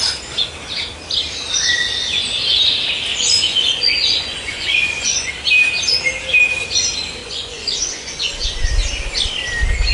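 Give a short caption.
Small garden birds chirping and singing.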